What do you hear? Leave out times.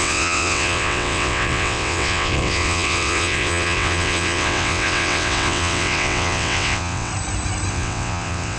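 Whining of the small electric motors on a radio-controlled Mitsubishi Canter dump truck model as it works and tips its bed.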